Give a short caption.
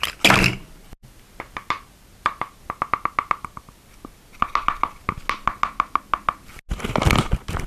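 Stiff paper crinkling and crackling close to a microphone as a paper dragon puppet chews a striped paper object.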